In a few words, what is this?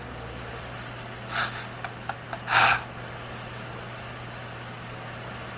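electrical hum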